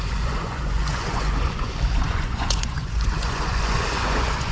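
Steady low rumble of wind on the microphone with the sea behind it. Around the middle come a few faint clicks of pliers working a hook out of a small fish's mouth.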